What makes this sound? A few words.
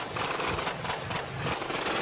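gunfire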